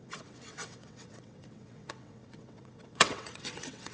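Hands handling a small paperboard product box: a few faint taps, then a sharp click a little past three seconds in as the box's tuck-in lid flap is pulled free, followed by several lighter clicks and crinkles of the card.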